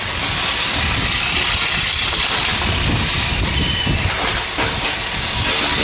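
Steady hissing outdoor countryside ambience, with a short call falling in pitch near the end, like an animal's bleat.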